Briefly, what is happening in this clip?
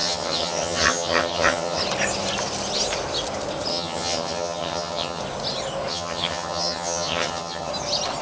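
Many small birds chirping without a break: a dense stream of short, high chirps that sweep downward in pitch, over a faint steady hum.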